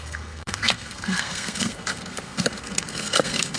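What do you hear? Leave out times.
Knife blade scraping and clicking against the shell of a large freshwater pearl mussel as it is pried open, a run of sharp irregular clicks and scrapes.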